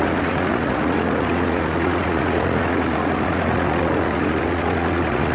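Steady drone of a propeller-driven biplane's piston engine in flight. It cuts in abruptly just after the start and holds an even low hum with a rushing noise over it.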